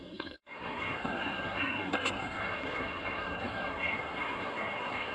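A train horn sounding one long steady blast of several notes together over a steady rumbling noise. A sharp knock comes about two seconds in. The sound drops out completely for an instant just before the horn starts.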